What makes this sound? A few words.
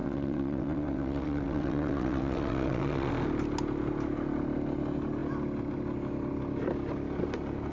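quad bike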